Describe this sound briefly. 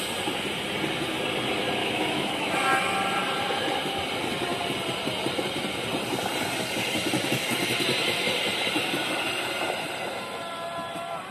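KAI CC 206 diesel-electric locomotive passing close at speed.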